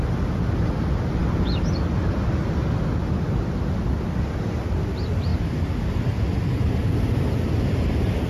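Steady rushing outdoor noise, with a few short bird chirps about one and a half and five seconds in.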